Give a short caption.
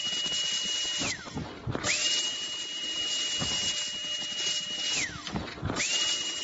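Handheld electric air blower switched on and off in bursts, blowing air over pistol parts to dry them after ultrasonic cleaning. A steady rush of air with a high motor whine that rises as it spins up and glides down as it spins down.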